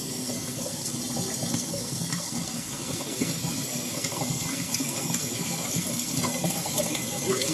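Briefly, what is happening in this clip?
Waterfall rushing in a steady wash of noise.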